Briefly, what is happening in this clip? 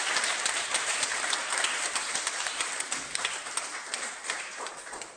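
Audience applauding.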